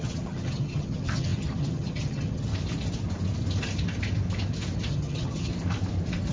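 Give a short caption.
Steady rain falling, with many sharp individual drops landing close by at an uneven pace, over a faint low steady hum.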